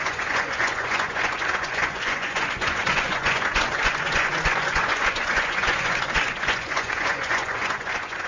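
Audience applauding, a dense, steady patter of clapping.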